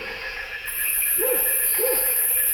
Dogs barking, Frogs chirping, Bird sounds
Nantou County, Puli Township, 華龍巷164號, 19 April 2016, ~19:00